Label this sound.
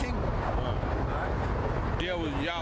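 speech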